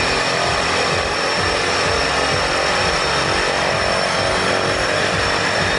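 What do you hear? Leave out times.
de Havilland Canada DHC-6 Twin Otter's Pratt & Whitney PT6A turboprops starting up.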